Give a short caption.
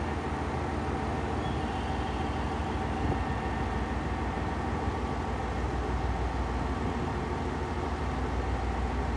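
KiHa 121 diesel railcar's engine running at idle, a steady low diesel rumble that swells a little at times.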